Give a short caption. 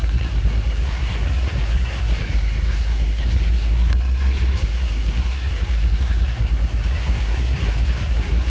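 Steady low engine rumble heard from inside a vehicle's cab while it idles and creeps in traffic.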